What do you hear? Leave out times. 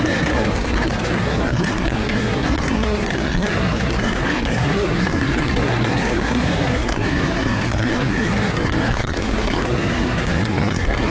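Loud, steady road and engine noise of a car at highway speed, picked up by a dashcam microphone, with a constant high whine on top.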